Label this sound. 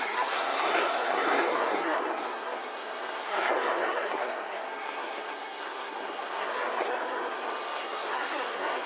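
lake waves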